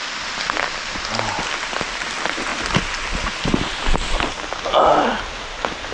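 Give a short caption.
Heavy rain falling steadily, with many sharp drips and ticks.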